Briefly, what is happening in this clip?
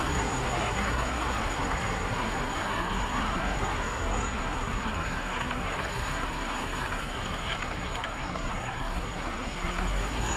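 Steady city road traffic: continuous tyre and engine noise.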